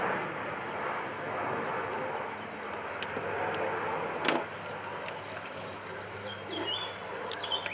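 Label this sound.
ambient noise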